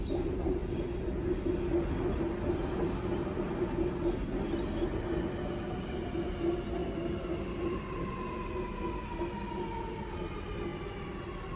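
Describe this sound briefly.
Sydney Metro Alstom Metropolis train pulling into the platform.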